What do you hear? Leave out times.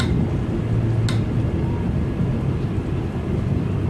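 Cabin sound of a Class 707 Desiro City electric multiple unit braking into a station. The running gear gives a low rumble, with a low motor hum that steps down in pitch and fades as the train slows. Three short sharp clicks sound over it.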